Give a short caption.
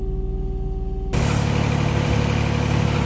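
Compact crawler spider crane's engine running steadily. Its pitch and tone change abruptly several times.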